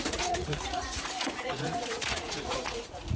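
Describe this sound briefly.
Voices talking in the background, with a few sharp knocks.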